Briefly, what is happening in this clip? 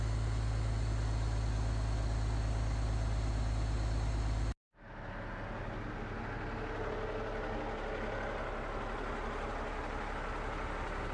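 Heavy truck's diesel engine running with a steady, loud low drone.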